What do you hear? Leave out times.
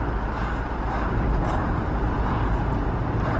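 Steady low rumble of a car being driven, engine and tyre noise heard from inside the cabin through a dashcam microphone.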